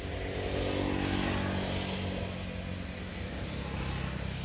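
A motor vehicle passing on a nearby road: its engine hum grows louder for about a second, then fades away, over a steady low rumble.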